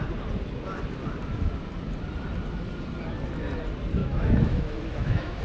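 Outdoor street ambience: indistinct voices of people nearby over a steady low rumble, with a few low thumps in the second half.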